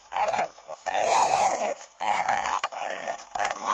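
A dog play-growling over a stick: a string of about four or five loud, rough growls, one drawn out for nearly a second, with short breaks between them.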